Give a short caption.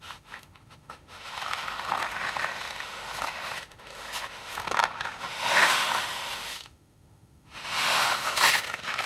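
Homemade paper-plate ocean drum tilted back and forth.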